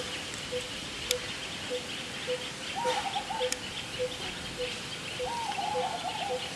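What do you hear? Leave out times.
Outdoor ambience of birds and insects.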